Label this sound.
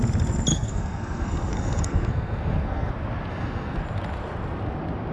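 paramotor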